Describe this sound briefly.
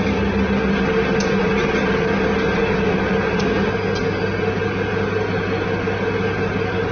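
Electric potter's wheel motor running with a steady hum while a large pot is thrown, its speed kept low by a foot controller.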